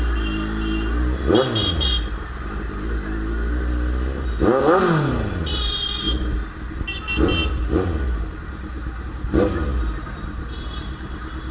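Kawasaki Z900 inline-four with an aftermarket Akrapovič exhaust idling, with about five sharp throttle blips: one about one and a half seconds in, a big double rev near the middle, two quick ones and a last one about nine and a half seconds in. Short horn beeps sound in between.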